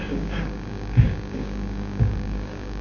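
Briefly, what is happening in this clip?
Steady low electrical hum with a few soft thuds from dancers' feet and bodies on the stage.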